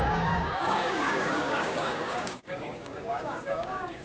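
Indistinct chatter of several people's voices, with a low rumble under it during the first second and a sudden brief break about two and a half seconds in.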